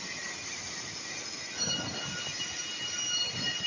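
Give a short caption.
Vertical band sawmill running and ripping sengon boards: a steady high-pitched whine from the blade over a hiss of cutting, with short, slightly lower squeals coming and going.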